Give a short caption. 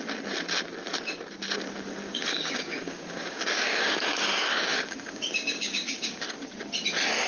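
Gas torch hissing in spells while brazing an oil lamp, with many light metallic clicks and taps from the filler rod and metal parts.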